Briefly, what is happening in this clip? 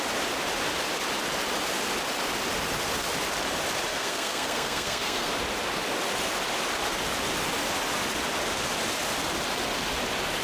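Surf and choppy waves breaking, with wind blowing: a steady rushing noise.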